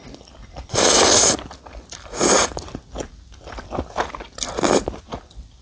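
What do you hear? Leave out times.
Close-miked eating sounds: chewing and lip smacks over bibimbap and ramyeon noodles.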